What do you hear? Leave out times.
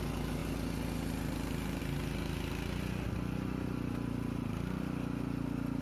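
Neva MB-2 walk-behind tractor's engine running steadily under load, driving a front-mounted snow-thrower attachment through snow.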